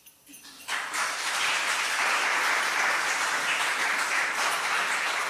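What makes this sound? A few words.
applause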